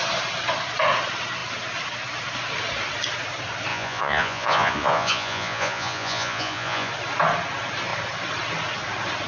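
A few light taps and clicks of hands working at a wooden cutting board while wontons are folded, two close together about halfway through, over a faint steady hum.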